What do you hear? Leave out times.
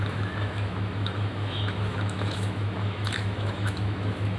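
Close-up eating sounds: wet chewing and mouth clicks from a mouthful of rice and vegetables, with squishing as fingers mix rice and dal on a steel plate.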